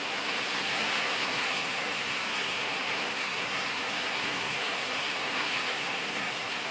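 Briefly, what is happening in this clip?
Steady rain shower falling on leaves and undergrowth: an even, unbroken hiss.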